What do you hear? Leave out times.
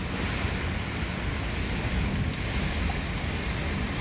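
Strong wind and heavy rain.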